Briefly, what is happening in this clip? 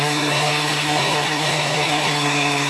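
Two-stroke chainsaw running at high revs as it rips a log in a portable chainsaw mill, its engine pitch dipping and recovering again and again as it labours in the cut.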